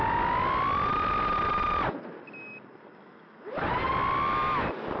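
The brushless motors of an FPV quadcopter (ZMX Fusions 2206 2300kV with DAL 5040 three-blade props) whine loudly, the pitch climbing. About two seconds in the whine drops away abruptly. After about a second and a half it rises again, with a brief dip near the end.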